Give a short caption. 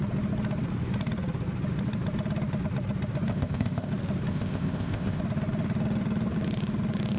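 Small single-cylinder mini bike engine running steadily at idle right under the camera, loud and even throughout.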